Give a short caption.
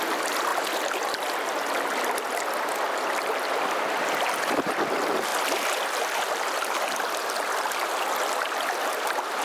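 Fast, choppy river current rushing steadily: an even water noise that stays the same throughout.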